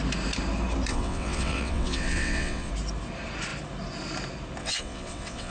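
Hard plastic parts of a car phone mount being handled and fitted together, with scattered light clicks and one sharper click about four and a half seconds in, over a low rumble that fades after the first half.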